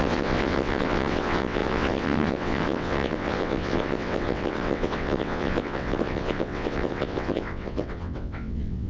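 Audience applauding: a dense patter of many hands clapping that dies down over the last second or so.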